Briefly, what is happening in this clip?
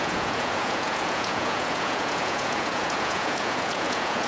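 Heavy rain falling steadily, with scattered ticks of individual drops striking nearby surfaces.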